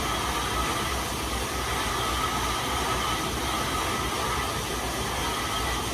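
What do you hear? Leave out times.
Road bike tyres spinning on InsideRide rollers under steady pedalling: an even whirring hiss with faint humming tones running through it.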